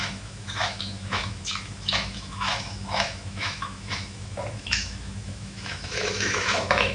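Close-up mouth sounds of a person eating soft fruit: short wet chewing and lip clicks, one to three a second, with a longer patch of chewing noise about five and a half seconds in. A steady low hum runs underneath.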